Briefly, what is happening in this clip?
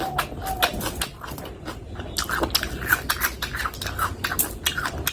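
Close-miked chewing of food: rapid, irregular wet mouth smacks and clicks.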